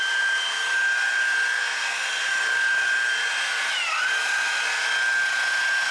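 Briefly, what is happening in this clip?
Electric variable-speed buffer (rotary polisher) with a wool pad spinning against car paint, buffing compound on a body panel.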